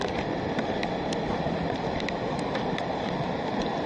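Steady rushing of a muddy rain-fed flood flowing down a volcanic lahar channel, the water carrying old lahar sediment, with scattered sharp ticks throughout.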